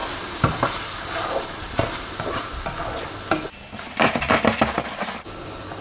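Shrimp, onions and peppers sizzling in a non-stick frying pan as a spatula stirs tomato sauce through them, with scattered scrapes and taps of the spatula against the pan and a quick run of them about four and a half seconds in.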